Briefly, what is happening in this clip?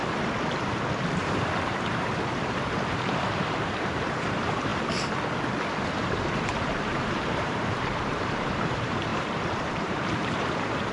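Small trout stream rushing steadily, its water running fast after a night of snow.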